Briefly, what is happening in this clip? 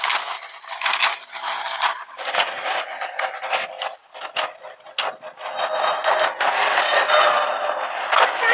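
Small metal clicks, taps and scrapes of hand tools and bolts being fitted into a motorcycle engine's side cover, irregular and light.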